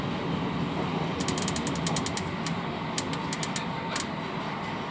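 Steady rumble of an MRT metro train running along the track, heard from inside the car. Between about one and a half and four seconds in come several short runs of fast, light clicking.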